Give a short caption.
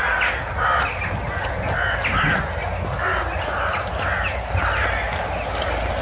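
A flock of crow-family birds calling together: many short, harsh calls overlapping without a break, the evening hubbub of a gathering flock.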